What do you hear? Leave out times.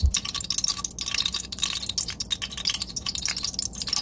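Pans on a stove: boiling liquid bubbling and popping.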